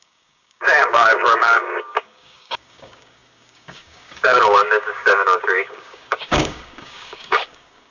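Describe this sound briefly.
Two-way radio chatter in short, tinny bursts with clicks between them.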